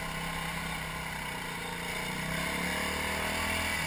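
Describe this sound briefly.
BaltMotors Motard 200 supermoto's 200 cc engine running on the move, its revs rising and falling. The owner reports that this engine ticks now and then, surges and loses pull since a tank of dubious fuel.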